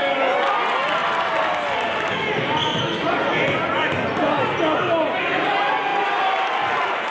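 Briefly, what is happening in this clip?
Basketball game sound in a gym: the ball bouncing on the hardwood floor against a steady din of many overlapping voices from the crowd and players.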